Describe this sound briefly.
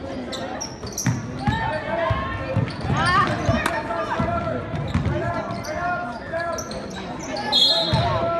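Basketball game on a hardwood gym floor: the ball bouncing, sneakers squeaking and indistinct shouts from players and spectators.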